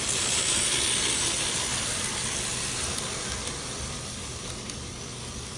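N gauge model train running past close by, a hiss of motor and wheels that swells about a second in and fades slowly as it moves away, with a few faint ticks.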